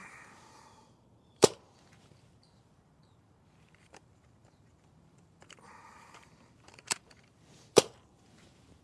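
Nerf Rival Curve Shot Flex, a single-shot foam-ball blaster, being primed and fired twice: a short rasping priming and loading sound, then the sharp snap of a shot, about one and a half seconds in and again near the end. A smaller click comes just before the second shot.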